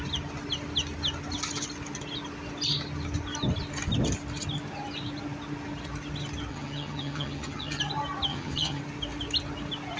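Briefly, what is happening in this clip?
Newborn chicks peeping: many short, high chirps that fall in pitch, some in quick runs, going on all through. Under them is a steady low hum.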